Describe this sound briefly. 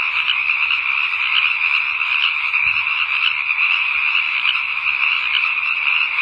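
Dense night chorus of frogs calling, many overlapping trills merging into a steady, unbroken din.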